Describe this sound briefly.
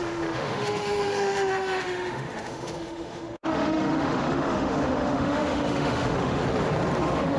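Late model stock cars' V8 engines racing past on the track. First, engine tones fall away as cars pass.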